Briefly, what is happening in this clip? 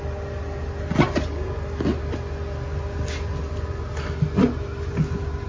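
Fingers pushing and sliding damp pre-pasted vinyl wallpaper along the wall to stretch it into alignment at a corner, making short rubbing scrapes a few times over a steady low hum.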